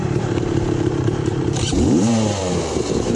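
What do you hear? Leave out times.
A Beta Xtrainer 300's two-stroke engine being ridden on a trail, its pitch rising and falling with the throttle.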